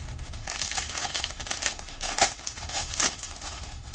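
Wrapper of a sealed 1991 Score hockey card pack crinkling as it is peeled open and the stack of cards is pulled out, with a couple of sharper crackles about two and a half and three seconds in.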